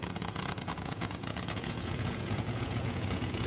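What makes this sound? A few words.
drag car engine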